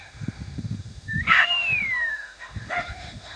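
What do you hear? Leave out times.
Cattle dog barking in short single barks.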